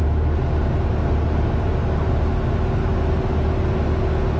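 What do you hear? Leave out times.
Cessna 172's piston engine and propeller in flight, a steady low drone heard from inside the cabin.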